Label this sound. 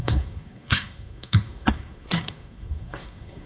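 slime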